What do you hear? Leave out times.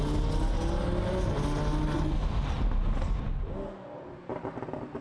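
Twin-turbocharged Audi R8 V10 accelerating hard, heard from inside the cabin, its engine note climbing in pitch and dropping at upshifts.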